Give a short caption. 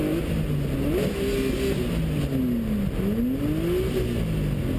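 Mazda MX-6 race car engine heard from inside the cabin, held steady at high revs.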